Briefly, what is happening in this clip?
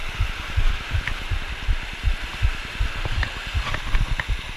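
Mountain creek rushing over rocks, a steady hiss of whitewater. Over it come frequent low thuds and occasional sharp knocks from walking over the rocky creek bed, which jostles the camera.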